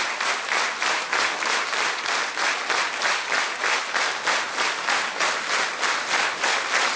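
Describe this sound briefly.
A large crowd applauding.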